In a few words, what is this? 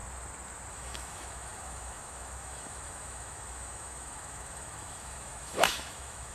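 golf club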